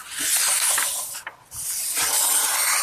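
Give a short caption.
A sheet of A4 paper rustling and sliding as it is folded by hand, corner to corner.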